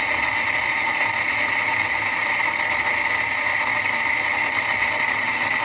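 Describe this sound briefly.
Deuron electric mixer grinder running at full speed with its small dry-grinding jar, pulverising dried beetroot pieces into powder.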